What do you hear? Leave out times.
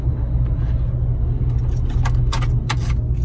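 A parked car's engine idling as a steady low hum inside the cabin.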